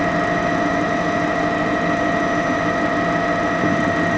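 Steady mechanical drone with several constant whining tones over a noisy bed, the sound of a news helicopter's turbine engine and rotors heard from inside the aircraft.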